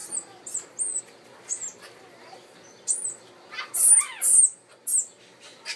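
Small monkey giving a string of short, high-pitched chirps, about eight of them spread over several seconds, the loudest around the middle.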